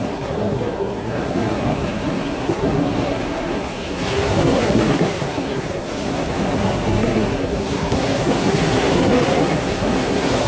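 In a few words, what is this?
ocean waves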